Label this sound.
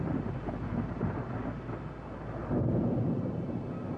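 thunder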